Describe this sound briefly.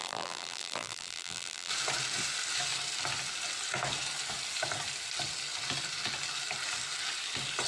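Tomato sauce sizzling and frying in a saucepan as frozen mixed seafood (squid, cuttlefish, prawns and mussels) is added and pressed into it. A steady hiss runs under scattered small knocks and clicks of the pieces and hand against the pan.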